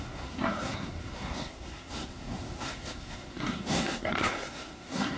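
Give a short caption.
Fattening pigs crowded in a pen, grunting in short irregular calls.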